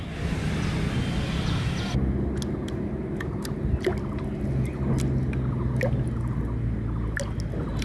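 A steady low motor drone in the background, with a few short sharp ticks and small water plops as a plastic bottle float bobs and rocks on the pond surface.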